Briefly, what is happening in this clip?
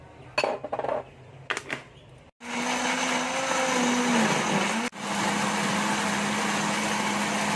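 A couple of sharp knocks.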